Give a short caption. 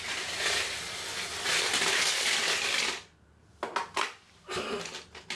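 Irregular sharp clicks and clatter of small hard objects.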